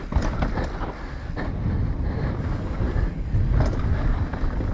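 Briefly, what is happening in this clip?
Mountain bike (a 2021 Commencal Meta AM 29) descending dirt singletrack at speed: wind buffeting the camera microphone over the tyres' rumble on the dirt, with frequent short clicks and rattles from the bike over bumps.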